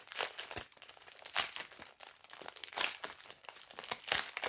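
Thin clear plastic packaging crinkling as fingers work it open, in quick irregular crackles.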